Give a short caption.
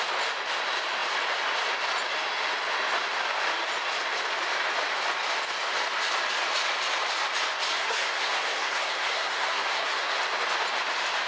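Covered hopper cars of a freight grain train rolling past: a steady rush of steel wheels on the rails, with repeated clicking as the wheels cross the rail joints.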